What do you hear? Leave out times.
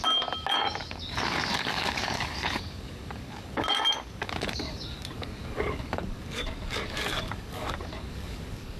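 A cardboard whisky box being handled and opened on a wooden camp table, with light taps, scrapes and clicks.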